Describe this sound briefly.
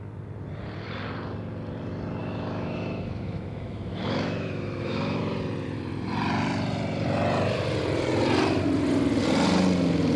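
Yak-52's nine-cylinder radial engine and propeller running during an aerobatic display, the engine note shifting in pitch through the manoeuvres.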